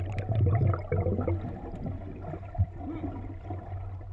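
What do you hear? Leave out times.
Water sloshing and gurgling around a GoPro in its waterproof housing, heard muffled as the camera moves under water, with scattered knocks on the housing.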